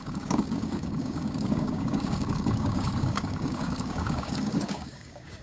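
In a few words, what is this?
boat motor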